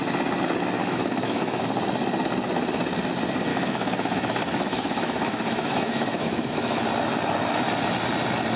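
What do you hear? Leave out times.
Military transport helicopter hovering low and descending to land. Its rotor and turbine engines run steadily throughout, with a fast beat of the blades.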